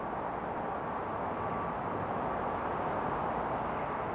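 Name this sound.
ambient drone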